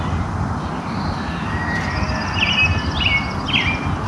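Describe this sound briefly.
A small bird chirping in three runs of short, quick notes, over a steady low outdoor rumble.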